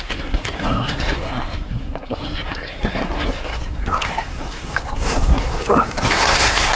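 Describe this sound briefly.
Wind buffeting the microphone over water noise.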